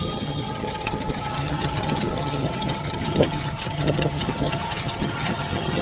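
Ride in an open-sided rickshaw on a wet road: steady running noise with a low rumble and many small rattles and knocks, wind buffeting the microphone, and a faint steady whine.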